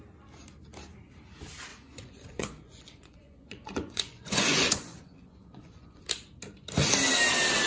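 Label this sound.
cordless drill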